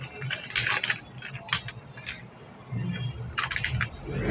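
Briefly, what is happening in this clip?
Metallic foil paper crinkling and crackling in the fingers as it is folded, in irregular short crackles and taps.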